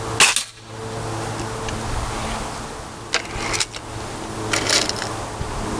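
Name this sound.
air rifle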